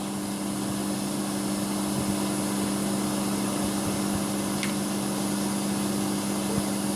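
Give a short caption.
Steady mechanical hum of workshop equipment.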